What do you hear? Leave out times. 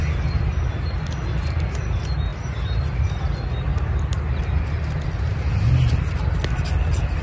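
A small blade whittling a thin wooden stick.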